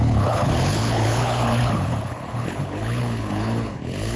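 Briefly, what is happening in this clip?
Quad bike engine revving hard through drifts, its pitch climbing and falling several times.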